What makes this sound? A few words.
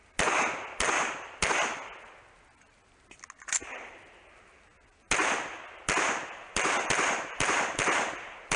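pistol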